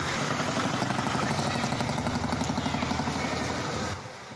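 A vehicle engine running close by: a loud, low pulsing drone that cuts off suddenly about four seconds in.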